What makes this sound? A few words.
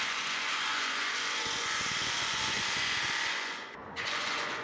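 power tool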